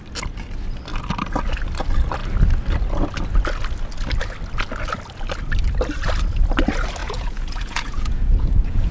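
Shovel and gloved hand working through muddy water in a flooded privy pit: water sloshing, with many scattered sharp clicks and scrapes as the blade hits broken glass and debris in the mud.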